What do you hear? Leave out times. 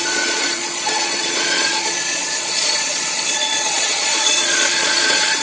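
Bandsaw running and cutting a curve through a thick softwood tabletop: a steady hiss of the blade in the wood over a constant motor hum.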